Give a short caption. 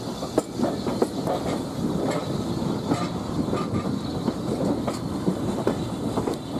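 Steam train hauled by a BR Standard Class 4 2-6-4T tank locomotive moving off, heard from its carriages: coach wheels clattering on the rails with the locomotive working ahead.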